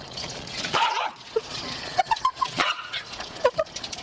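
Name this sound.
dog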